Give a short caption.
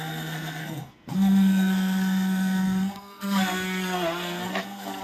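Handheld stick blender motor running while blending carrot and pear juice in a plastic cup, with a steady whine.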